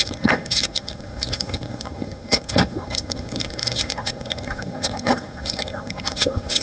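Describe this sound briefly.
Rolled paper tubes rustling and clicking as fingers and a thin wooden stick work their ends into the weave of a paper basket: faint, irregular ticks, scratches and brief rustles.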